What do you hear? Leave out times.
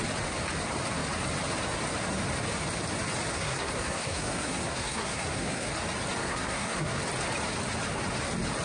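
Heavy rain pouring down onto a paved driveway, a parked car and nearby roofs. It is a dense, even hiss that holds steady throughout.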